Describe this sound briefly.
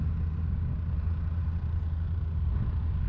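Engine of a slow-moving vehicle running steadily, a low rumble without much change in pitch.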